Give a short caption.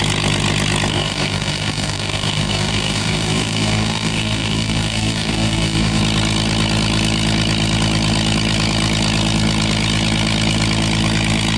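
Spitfire Mk XIV's Rolls-Royce Griffon V12 piston engine running steadily at low power during a ground run.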